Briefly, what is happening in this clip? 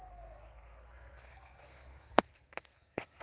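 Distant voices calling, with several sharp clicks close by over a low rumble.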